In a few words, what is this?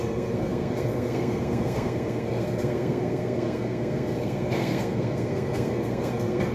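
scraping tool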